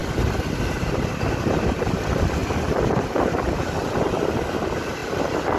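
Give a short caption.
A motorbike riding along a road: wind buffets the microphone in uneven gusts over the low hum of the engine.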